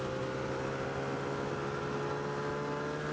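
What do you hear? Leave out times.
Snowmobile engine running under way, its pitch dipping and climbing again several times as the throttle is eased off and opened up.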